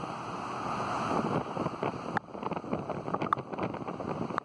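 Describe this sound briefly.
Large storm waves crashing and churning against coastal rocks, with heavy wind buffeting the microphone throughout.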